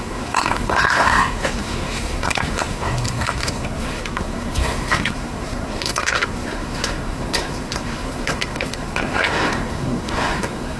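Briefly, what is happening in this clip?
Walnut shells cracking by hand, with shells and pieces clattering onto a metal tray in irregular sharp clicks and cracks.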